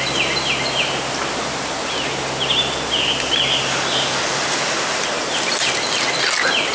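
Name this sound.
turkey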